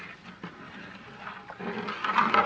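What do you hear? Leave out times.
Long metal ladle stirring a thin, syrupy halwa mixture in a large aluminium pot.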